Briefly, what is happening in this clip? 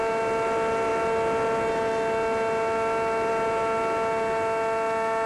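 Scratchbuilt R/C airplane's motor and propeller, picked up by the onboard camera.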